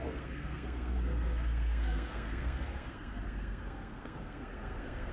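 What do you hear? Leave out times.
A motor vehicle passing close by on a city street.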